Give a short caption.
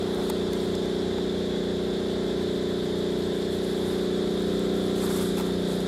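A steady low hum with scattered faint clicks.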